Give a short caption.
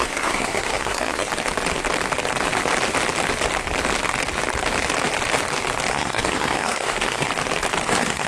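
Steady rain falling.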